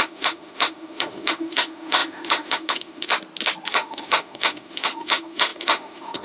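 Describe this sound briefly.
Cleaver blade striking a wooden cutting board as it slices garlic cloves.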